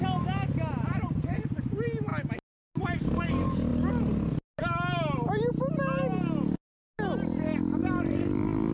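A motorcycle engine running at idle under loud shouting voices, its pitch climbing for a couple of seconds near the end. The sound cuts out completely three times, briefly each time.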